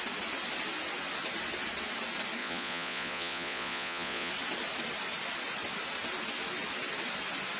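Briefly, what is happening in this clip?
Heavy rain falling steadily: a dense, even hiss of countless drops with no pauses.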